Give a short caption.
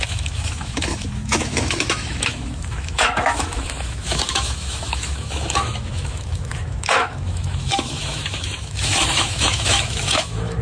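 Aluminum cans clinking and clattering as they are picked from litter and dropped into a cardboard box of cans, with plastic litter and dry leaves crinkling and crunching underfoot, in irregular bursts.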